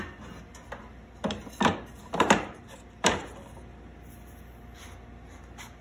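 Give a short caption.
Wooden boards knocking and clattering against each other as scrap hardwood pieces are shifted and pulled from a pile.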